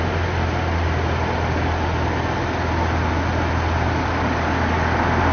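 Light aircraft piston engine idling: a steady low hum.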